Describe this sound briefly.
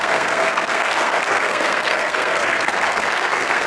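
An audience applauding steadily: many people clapping together in a continuous patter.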